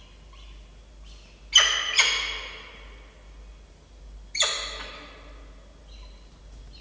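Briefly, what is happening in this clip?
Peregrine falcon chicks begging as an adult feeds them at the nest. There is a run of faint, short, high peeps.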